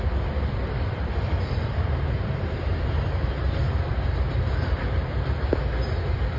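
Double-stack intermodal freight train's container well cars rolling past, a steady low rumble of steel wheels on the rails.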